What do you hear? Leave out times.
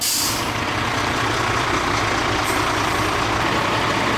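Dennis Sabre fire engine's diesel engine idling steadily.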